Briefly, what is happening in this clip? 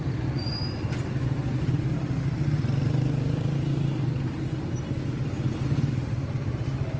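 Small motorcycle and auto-rickshaw engines running in slow, crowded street traffic: a steady low engine drone over general street noise.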